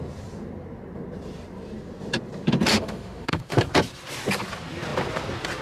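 Steady low rumble of a car at parking-lot speed, heard inside the cabin. About halfway through it gives way to a run of sharp clicks and knocks as the car is stopped and the door is opened to get out, with the camera being handled.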